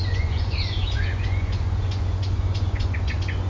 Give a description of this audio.
Unter Bäumen im Naturschutzgebiet Winkhauser Tal. Der Klang der Vögel an einem sonnigem, leicht windigem Fühlingsmorgen. In der Ferne ein Ambulanzwagen, Hunde und eine vorbeifahrende S- Bahn. Standing under trees at the nature protection zone winkhauser valley. The sounds of the birds at a mild windy, sunny spring morning. Projekt - Stadtklang//: Hörorte - topographic field recordings and social ambiences